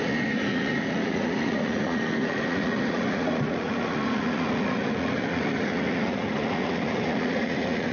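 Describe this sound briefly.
Heavy diesel earthmoving machinery running steadily with a constant engine drone while compacting and trimming a road embankment into a slope.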